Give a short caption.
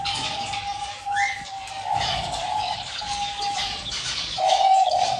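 A flock of aviary finches, zebra finches among them, chirping and calling constantly, over a low cooing of doves repeated again and again.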